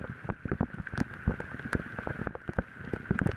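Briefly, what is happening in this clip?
Heavy rain pouring onto flooded grass: a steady hiss crowded with sharp, irregular taps of drops landing close by.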